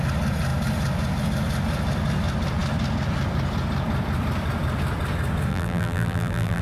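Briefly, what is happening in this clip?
Diesel-electric locomotive's engine running with a steady low throb as the train moves slowly past.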